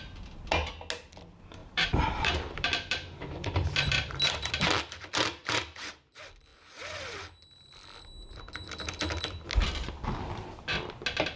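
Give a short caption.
Screwdriver forcing the ground screw into an unthreaded hole on the air compressor, cutting its own thread: irregular metallic clicks, creaks and scrapes as the screw is turned in.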